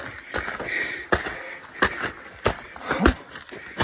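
Hiking footsteps on rocky ground and ice: a steady walking rhythm of sharp footfalls, about one every two-thirds of a second.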